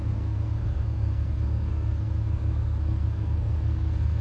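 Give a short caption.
Ford Bronco Sport driving over a rocky dirt trail, heard from a camera mounted on the outside of the car: a steady low rumble of engine and tyres with a constant hum, broken by a few sharp knocks.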